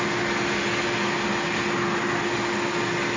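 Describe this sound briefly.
Steel shot blasting from a quarter-inch nozzle in a blast cabinet: a steady hiss of air and shot hitting a waffle iron, stripping off its Teflon coating. A steady low hum runs underneath.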